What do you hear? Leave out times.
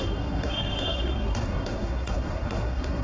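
Marker writing on a board: a run of short scratchy strokes and ticks.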